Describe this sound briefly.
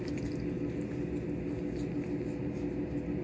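Hands tying the legs of a raw, butter-coated turkey with kitchen twine.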